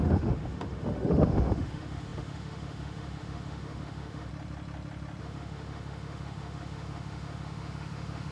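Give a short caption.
2009 Dodge Ram 2500's 6.7-litre Cummins inline-six turbo diesel idling steadily, heard from inside the cab.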